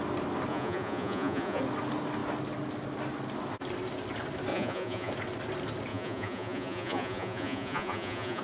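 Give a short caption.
Batter-coated prawns deep-frying in hot tempura oil: a steady sizzle with many sharp crackling pops as batter is dripped and flicked into the oil.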